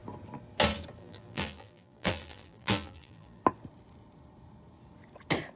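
Six sharp cracks, irregularly spaced, the loudest about a second in, some with a short metallic ring. A faint electrical hum fades out just before the first crack.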